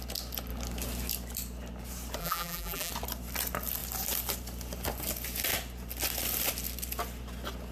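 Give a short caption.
Plastic shrink-wrap crinkling and tearing as a sealed trading-card mini box is unwrapped by hand, in scattered irregular crackles and rustles.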